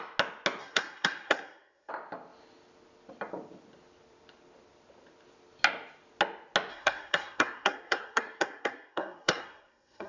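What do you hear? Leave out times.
Mortise chisel being struck with quick, repeated mallet blows, chopping along knife-marked lines to deepen a butterfly-key mortise in wood.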